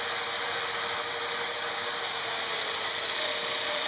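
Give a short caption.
Festool Domino joiner running steadily as it plunges to cut loose-tenon mortises in a turned wooden leg.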